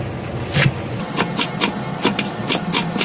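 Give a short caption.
Plastic packaging rustling and crinkling.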